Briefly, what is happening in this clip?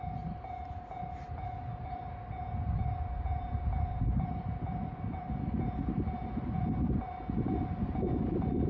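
Japanese level-crossing warning bell ringing in a steady, evenly repeated pattern.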